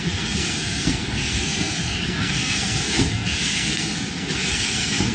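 Steady outdoor hiss with a low, fluttering rumble on a hand-carried action camera's microphone, swelling softly about once a second.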